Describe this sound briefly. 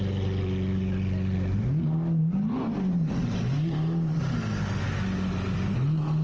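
Lamborghini Aventador SVJ's V12 engine running steadily at low revs.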